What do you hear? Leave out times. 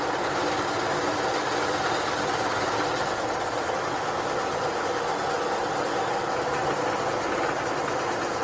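Motor-driven meat grinder running steadily with a hum and several steady whining tones.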